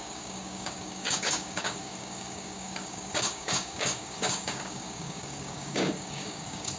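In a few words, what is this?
sponge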